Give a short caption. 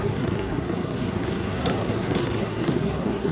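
Several riding lawn mower engines running together, a steady, continuous engine din.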